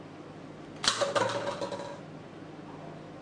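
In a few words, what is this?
snaps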